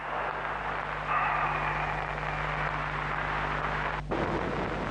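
Steady hiss over a low hum, growing a little stronger after about a second and a half and briefly cutting out about four seconds in.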